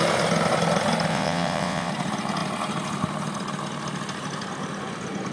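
Tandem paramotor's M25 engine running steadily, growing fainter as the craft climbs away.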